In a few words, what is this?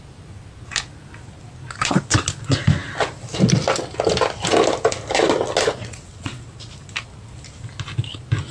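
plastic crinkling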